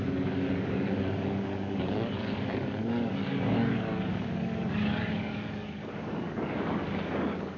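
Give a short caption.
Several sprint car V8 engines running, their pitch rising and falling as the cars rev and pass.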